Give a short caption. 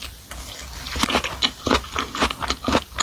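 Chewing and crunching of a club sandwich: soft white bread around crisp lettuce, apple, tomato, ham and ricotta.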